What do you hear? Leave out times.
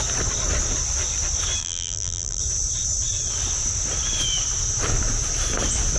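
Steady insect chorus, a continuous high-pitched buzz, with footsteps rustling through grass and a few short, high chirps.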